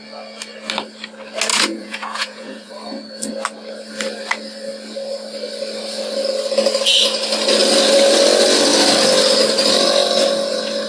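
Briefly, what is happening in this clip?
Handling of a Samsung B310E feature phone: sharp plastic clicks and taps as it is picked up and its back cover comes off.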